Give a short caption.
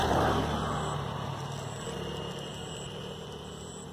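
A motor vehicle passing by.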